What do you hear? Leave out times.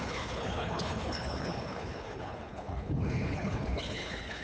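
Badminton rackets striking shuttlecocks on several courts in a reverberant sports hall, a quick run of sharp hits with heavier thuds now and then, mixed with short high shoe squeaks on the court floor and players' indistinct voices.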